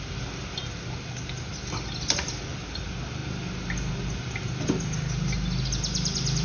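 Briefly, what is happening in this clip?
Hand-squeezed lemon juice dripping and trickling through a plastic strainer into a cup, with small clicks from handling.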